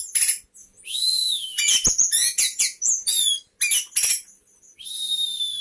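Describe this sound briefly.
Caged orange-headed thrush singing.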